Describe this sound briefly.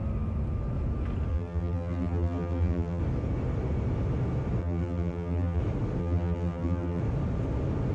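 The CRJ-1000's rear-mounted GE CF34 turbofans running, heard inside the cabin: a loud, steady low rumble under a constant high whine.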